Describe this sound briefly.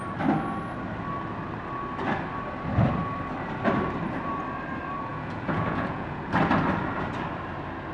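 Autocar ACX garbage truck with a DaDee Scorpion automated side-loader working.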